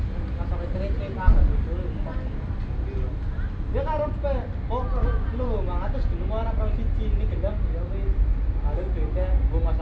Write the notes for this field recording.
Outside the station, Traffic Sound